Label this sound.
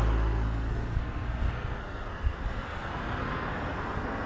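excavator engine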